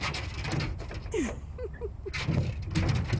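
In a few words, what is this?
dog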